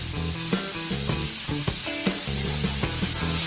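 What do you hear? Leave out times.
Pork skin and shrimp sizzling in a hot wok while a metal spatula scrapes and tosses them, with frequent short scrapes and clanks of the spatula against the wok.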